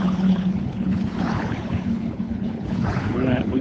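Wind on the microphone over a steady low hum, with small river waves lapping at the stone bank. A voice starts faintly near the end.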